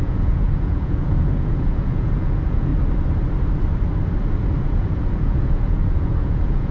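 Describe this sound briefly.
Steady road and engine noise of a car being driven: a constant low rumble with no change.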